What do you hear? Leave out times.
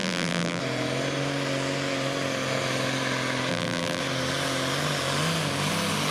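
Case 1070 hot stock pulling tractor's diesel engine running hard while pulling a sled.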